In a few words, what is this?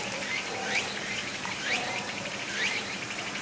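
insect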